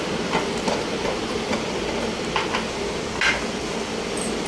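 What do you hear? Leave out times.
A steady hum runs throughout, with a few scattered light clicks and taps.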